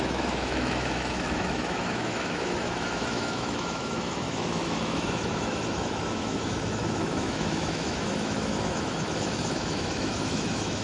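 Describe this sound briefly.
Helicopter running on the ground with its rotor turning.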